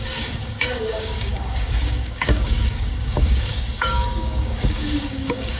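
Diced onions sizzling as they sauté in an enamelled cast-iron pot, stirred and scraped with a wooden spatula. A few sharp knocks of the spatula against the pot break in, the loudest about half a second in.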